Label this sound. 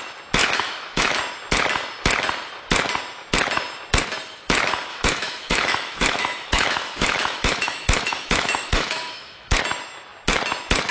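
carbine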